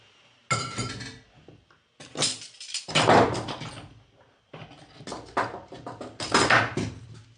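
Metal tools clinking and clattering on a workbench as a soldering iron is set down and a small bench vise with a sliding T-handle is loosened to free a soldered metal jack plug. There are three bouts of clatter, the loudest clank about three seconds in.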